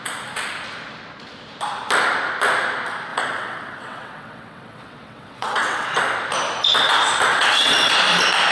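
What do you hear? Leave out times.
Table tennis ball being struck back and forth between rackets and bouncing on the table.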